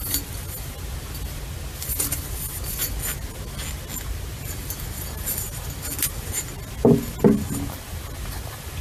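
Glass milk bottle handled and turned in the hand, with faint rubbing and light clicks, then two knocks less than half a second apart as glass is set down on a wooden shelf.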